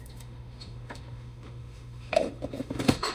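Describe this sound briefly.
Mustard seeds popping and crackling in hot sesame oil in a pan: scattered single pops.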